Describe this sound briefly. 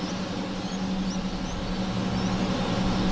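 Stationary Comeng electric multiple unit idling at a platform, its onboard equipment giving a steady low hum.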